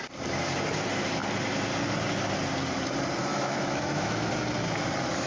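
A 4x4's engine running steadily under load while towing on a strap, after a sharp click right at the start.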